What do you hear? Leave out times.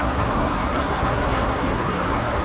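Continuous hiss and rumble of distant motorway traffic, tyres and engines blended into a steady wash, easing slightly in level over the stretch.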